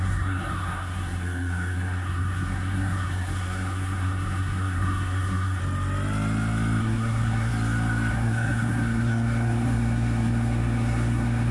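Hangkai 6 hp outboard motor running steadily under way; about five and a half seconds in, its revs rise and hold at a higher speed.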